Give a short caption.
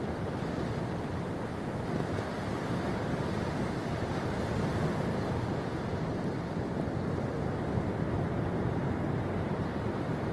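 Ocean surf.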